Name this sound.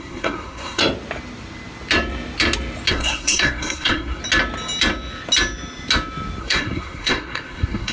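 metal tapping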